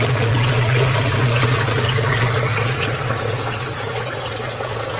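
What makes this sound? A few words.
water splashing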